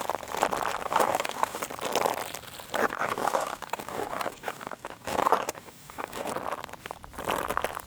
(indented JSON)
{
  "title": "Mont-Saint-Guibert, Belgique - Dried mud - Asmr sound",
  "date": "2016-07-08 20:45:00",
  "description": "Walking in dried mud. After the floods, a large layer of mud was parched here. It makes some mud platelets. Walking in there makes some special sounds. Some consider it's an asmr sound.",
  "latitude": "50.63",
  "longitude": "4.62",
  "altitude": "98",
  "timezone": "Europe/Brussels"
}